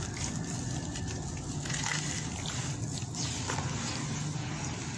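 Pure sand-cement chunks crumbling and being squeezed in wet hands, gritty crunching mixed with water sloshing as the pieces break up in a basin of water. A sharp snap about one and a half seconds in, and a smaller one near the end.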